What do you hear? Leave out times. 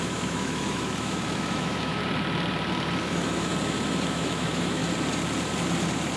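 Tractor-powered mobile rice mill running steadily under load: belt-driven hulling and polishing machinery with the tractor's diesel engine behind it, and a faint steady whine over the din.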